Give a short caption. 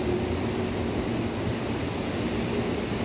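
Tobu 10000 series electric train running, heard from inside the car.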